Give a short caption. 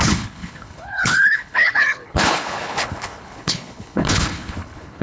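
Consumer fireworks going off: a series of sharp bangs as aerial shells launch and burst, about seven in all.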